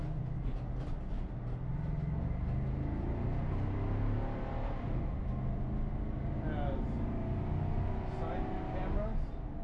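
The big V10 gasoline engine of a Class A motorhome pulling away and accelerating, heard from inside the cab. Its pitch rises in the middle and then holds steady as it cruises.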